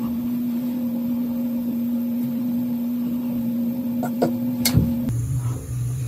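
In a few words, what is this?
hum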